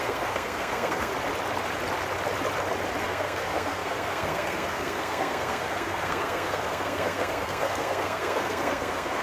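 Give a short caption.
Small trout stream running fast over rocks where it spills out between concrete walls: a steady, even rush of splashing water.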